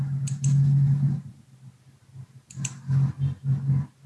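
Two quick double clicks of a computer mouse, about two seconds apart, over a low hum that comes and goes.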